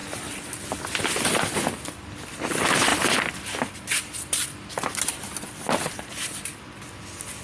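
Footsteps of a person walking on paving, irregular scuffing steps, with a sharp click about six seconds in.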